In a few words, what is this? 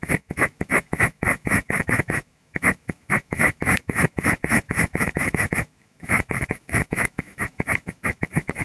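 pencil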